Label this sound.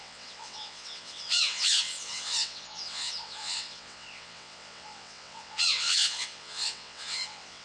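parrot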